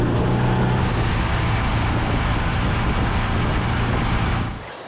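Boat's outboard motor running at speed, with wind on the microphone and water rushing past the hull. The engine hum is clearest early on, and the whole sound drops away abruptly just before the end, leaving a softer wash of water.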